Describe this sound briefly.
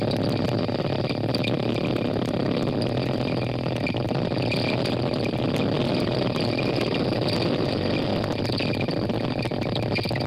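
Underwater recording of wild bottlenose dolphins: scattered trains of fine clicks over a steady, rumbling background noise.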